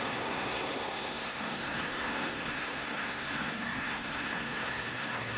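LEGO Technic gondola station's electric motors and plastic gear trains whirring steadily, with a faint low hum joining in the second half.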